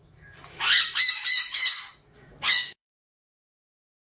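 Parrot chicks in the nest giving harsh begging squawks: a quick run of about five calls, then one more a moment later.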